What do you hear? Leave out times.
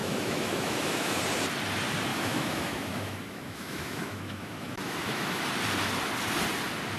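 Small sea waves breaking and washing up on a sandy beach, the surf swelling and easing, with wind buffeting the microphone.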